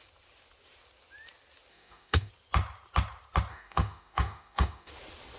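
Wood being chopped: seven sharp, evenly spaced strokes, about two and a half a second. Near the end a steady outdoor hiss starts abruptly.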